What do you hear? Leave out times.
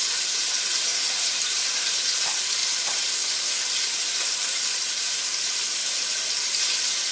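Flour-dredged chicken breasts sizzling steadily as they brown in olive oil in a stainless steel pan, with an occasional pop of spitting oil.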